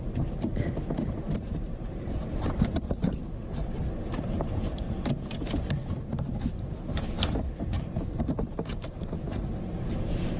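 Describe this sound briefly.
Scattered clicks and taps of a wrench on metal as the nut on a starter motor's cable terminal is tightened, over a steady low rumble.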